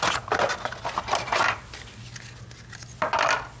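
Cardboard game cards and round cardboard tokens being handled and set down in a plastic box insert: four or five separate short clatters and knocks, with quiet gaps between them.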